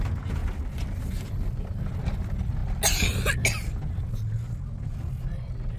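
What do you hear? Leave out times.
Steady low rumble of a vehicle driving on an unpaved dirt road, heard from inside the cabin.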